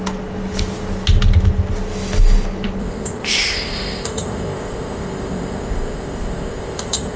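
Computer keyboard and mouse being used: scattered single key presses and clicks, with a few louder ones about one and a half and two and a half seconds in, over a steady low hum.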